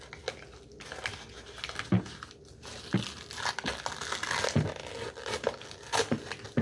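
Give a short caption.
Brown paper bag tearing and crinkling as it is peeled off a hard-packed brick of cornstarch, in irregular rustling bursts with a few sharp cracks.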